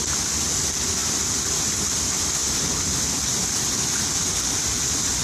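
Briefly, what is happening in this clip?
Water splashing off a large iron waterwheel and running through the stone channel beneath it, a steady rush.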